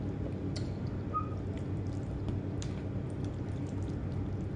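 Plastic spoon and chopsticks stirring noodles in broth, with a few faint clicks and drips over low background hiss.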